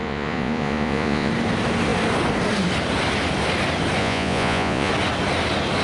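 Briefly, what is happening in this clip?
A train approaching and passing through a station.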